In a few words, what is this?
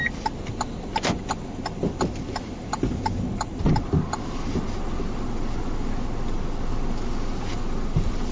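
car indicator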